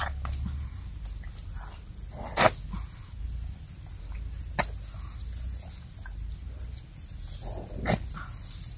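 Hands digging and groping in wet pond mud and shallow water: quiet squelching with a few short sharp clicks and splats, the loudest about two seconds in. A faint steady high-pitched hum runs underneath.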